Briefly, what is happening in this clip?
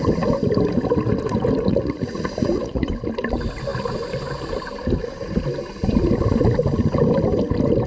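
Scuba regulator breathing heard underwater.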